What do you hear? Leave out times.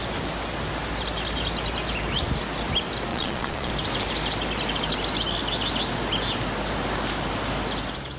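Outdoor ambience.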